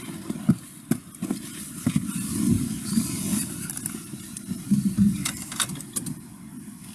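Footsteps on snow and a driver getting into a car, with several sharp knocks from the door and seat and keys jangling as the ignition is switched on. The engine is not yet running.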